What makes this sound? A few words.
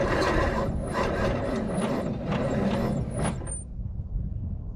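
engine cranking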